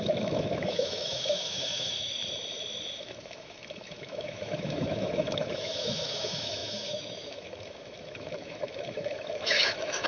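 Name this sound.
scuba regulator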